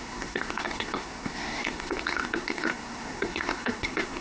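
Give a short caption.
Close-miked wet mouth sounds.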